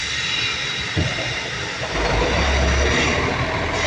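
Caterpillar 966H wheel loader's diesel engine running, heard from inside the cab, with a steady high whine over it. A light knock about a second in, and the low engine note swells and stays a little louder from about two seconds in.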